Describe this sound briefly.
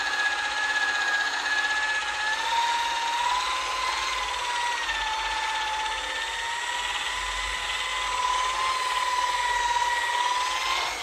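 Corded angle-grinder-style buffer with a soft foam polishing mop, running while it buffs polish on a painted boat hull. It gives a steady motor whine whose pitch wavers as the mop is pressed on and eased off.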